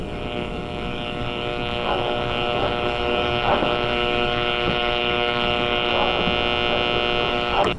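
Steady electrical hum made of many layered tones, with a few faint ticks along the way. About seven and a half seconds in it is cut off abruptly by a sharp click.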